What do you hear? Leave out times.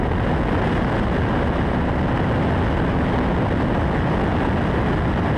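Caterham R500 lightweight sports car running at speed: its engine under a loud, steady rush of wind and road noise.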